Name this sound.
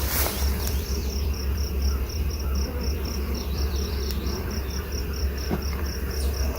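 insect chirping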